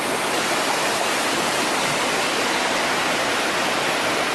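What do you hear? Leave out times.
Steady rush of water from a small waterfall and the rocky stream below it.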